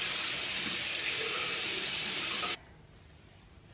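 Bathroom tap running steadily into a basin, turned off abruptly a little under three seconds in.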